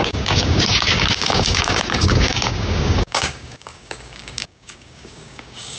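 A grey plastic mailer bag crinkling as hands press and smooth it, a dense run of small crackles that cuts off abruptly a little over two and a half seconds in, leaving only faint handling sounds.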